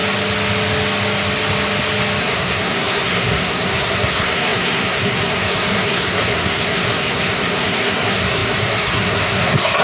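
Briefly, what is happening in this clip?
Electric fan running: a steady whir with a low hum.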